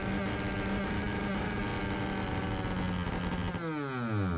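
JetSurf two-stroke engine running at a steady high speed with no resonator exhaust fitted, no load on it, and its carburettor not yet tuned. Near the end the revs fall away quickly as it winds down and stops.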